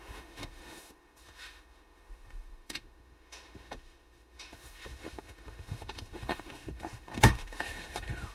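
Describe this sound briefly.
Plastic interior trim panels of a Tesla Model Y being pried and worked loose: scattered clicks, rattles and handling noise.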